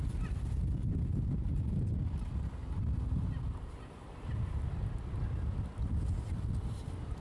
Binckhorst, L' Aia, Paesi Bassi - Binckhorst's cock guarding
The cock was being pretty loud, the wind as well. You can also hear a plane flying, a scooter, a car and a train going by. I used my Zoom H2n.